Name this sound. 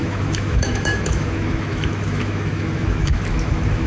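spoon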